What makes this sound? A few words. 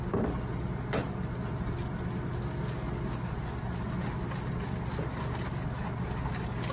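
whisk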